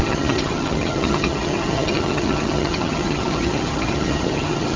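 Water-powered stone flour mill grinding wheat: the runner millstone turns with a steady, even rumble and light irregular ticking.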